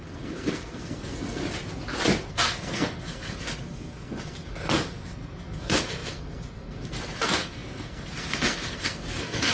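Cardboard box being cut open and unpacked by hand: a series of sharp cardboard knocks and rustles, about seven spread through the stretch.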